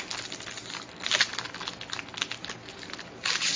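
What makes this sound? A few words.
candy wrapper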